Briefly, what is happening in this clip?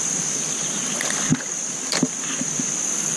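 Water sloshing and splashing around a small fishing boat, with a thin steady high whine throughout and scattered sharp clicks and knocks.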